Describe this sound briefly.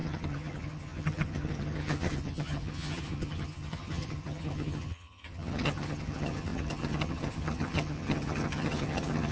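Scattered light taps and clicks of packaging being handled: a cardboard box opened and a plastic tray of glass vials and packs of needles set down, over a steady low hum.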